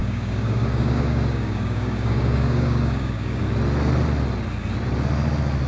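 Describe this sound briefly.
Parrot AR.Drone quadcopter's electric motors and propellers whirring close by in flight.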